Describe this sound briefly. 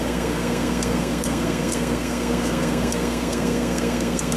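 A low steady hum under quiet room tone.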